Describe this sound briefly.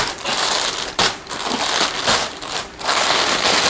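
Plastic packaging crinkling and rustling in a long stretch of handling, with frequent sharp crackles, as garments are pulled from their bags.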